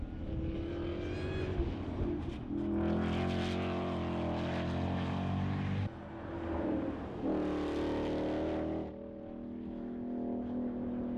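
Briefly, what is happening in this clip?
The 2025 Ford Mustang GTD's supercharged 5.2-litre V8 accelerating hard, its pitch climbing up through each gear and dropping at the shifts. It comes as several separate runs that break off abruptly.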